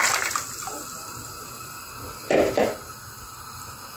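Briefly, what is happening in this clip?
Barbunya beans poured from a bowl into a metal pot of water.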